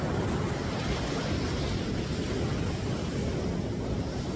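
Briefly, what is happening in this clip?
Ocean surf rushing and washing up a beach, with wind buffeting the microphone.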